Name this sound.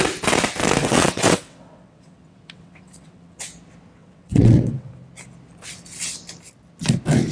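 masking tape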